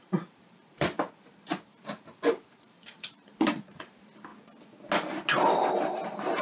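Cardboard box being opened by hand: a string of small clicks and taps as fingers work at the lid's edge and tabs. About five seconds in comes a sharp snap, then a second or so of scraping, rustling cardboard as the lid comes free.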